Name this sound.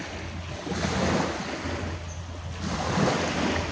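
surf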